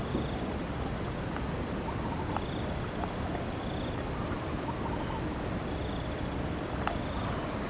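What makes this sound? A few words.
insect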